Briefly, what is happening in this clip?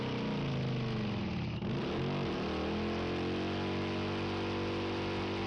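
Car engine held at high revs and very loud, clipping the recording.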